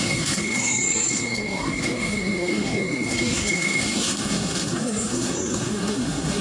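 Interior running noise of a Stockholm commuter rail X10 electric multiple unit: a steady low hum with a thin high whine that stops a little over three and a half seconds in, and a few faint ticks.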